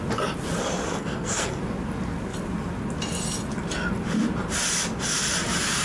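Close-miked eating sounds of sticky instant black-bean noodles: short soft slurps and chewing, with a longer slurp a little after the middle.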